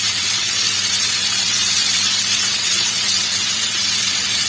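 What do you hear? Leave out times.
Flour-coated chicken breast pieces shallow-frying in vegetable oil in a pan: a steady, even sizzle, with a low steady hum underneath.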